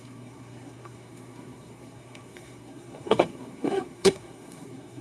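Steady low hum of a small aquarium pump, with several fixed tones. About three seconds in, three short loud noises close by; the last is a sharp click.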